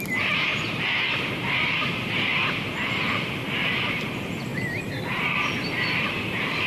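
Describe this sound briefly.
Outdoor ambience of many birds chirping and calling over one another.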